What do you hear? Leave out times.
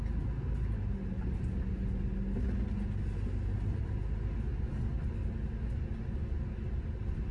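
City bus driving along: steady engine and road rumble.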